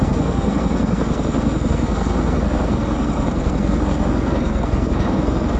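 RAF Chinook tandem-rotor helicopter flying low and close, its twin rotors beating in a steady, rapid thud over the whine of its two turboshaft engines.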